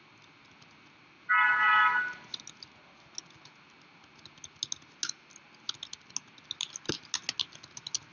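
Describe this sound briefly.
Computer keyboard typing: scattered keystroke clicks in short irregular runs, faint.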